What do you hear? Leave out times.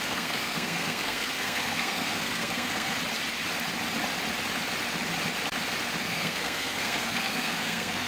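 Water splashing and running steadily, an even hiss with no breaks.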